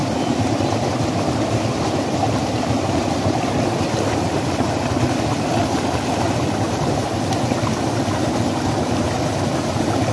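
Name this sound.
flowing water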